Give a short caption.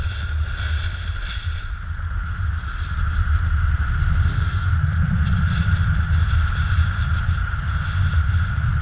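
Wind rumbling over an action camera's microphone as a snowboarder rides down a groomed slope, with the board's edge hissing and scraping on the snow in patches through the turns. A steady high whistle runs underneath.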